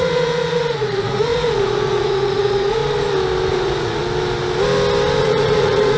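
Motors and propellers of a 5-inch quadcopter whining in flight, several close pitches together that dip and step up a few times as the throttle changes.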